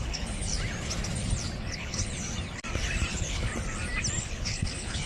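A flock of small songbirds chirping and calling together, many short overlapping notes at once. One brief knock a little after four and a half seconds in.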